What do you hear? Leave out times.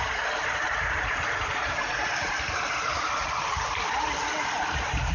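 Ornamental garden fountain jets spraying and splashing into a pool: a steady hiss of falling water.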